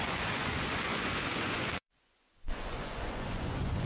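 Wind blowing across the microphone, a steady rushing noise. About halfway it cuts out for a moment, then comes back far louder and heavier in the low end, slowly easing off.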